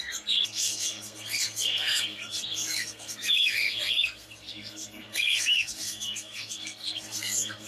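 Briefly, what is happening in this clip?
Caged parrots chirping and squawking in many short, irregular calls.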